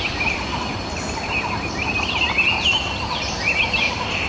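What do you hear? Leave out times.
Woodland ambience.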